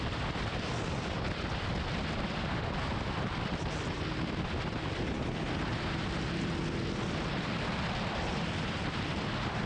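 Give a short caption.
Yamaha VMAX 1700's V4 engine running steadily at highway cruising speed, mixed with loud wind rush over the onboard microphone.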